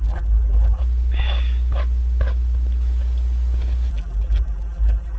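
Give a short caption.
A person sipping and gulping instant ramen broth straight from the cup.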